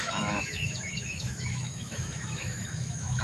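White domestic geese giving short calls, one about half a second in and another near the end, over a steady high insect whine and faint chirps.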